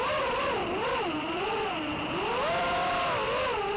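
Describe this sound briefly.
FPV racing quadcopter's electric motors and propellers whining, the pitch rising and falling constantly with the throttle.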